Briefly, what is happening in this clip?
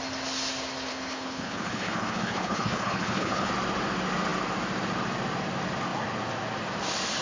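Norfolk Southern diesel locomotives rolling past on the rails: a loud, steady mix of wheel-on-rail noise and engine sound.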